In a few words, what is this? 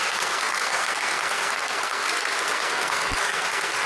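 applause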